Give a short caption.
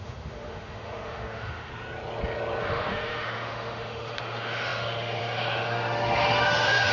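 Factory-built Falco light aircraft making a low flyby at about 200 mph.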